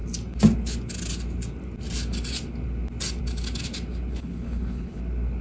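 Vegetable peeler shaving ribbons off a cucumber: a run of short rasping strokes that stop about three quarters of the way through. There is a single sharp knock about half a second in.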